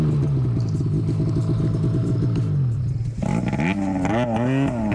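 Snowmobile's two-stroke engine running and easing off, its note falling slightly as the sled slows to a stop. About three and a half seconds in, a higher sound joins in, its pitch rising and falling.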